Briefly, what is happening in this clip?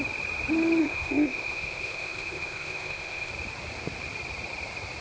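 Owl hoots.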